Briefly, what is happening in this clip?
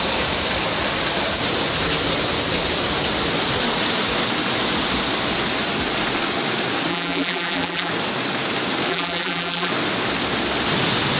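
Water rushing and churning into a canal lock chamber through the closed gate as the lock fills, a steady noise of white water.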